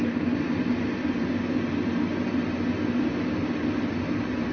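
Steady cockpit rumble and hum of a Boeing 767 flight simulator on an autoland approach, constant throughout with a low droning tone.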